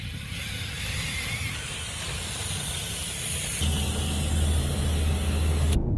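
LEGO Technic tracked crane driving over stony ground: plastic track links clattering on grit with the LEGO XL drive motors running, heard as a steady hiss-like rattle. A low hum joins about halfway through, and the sound cuts off near the end.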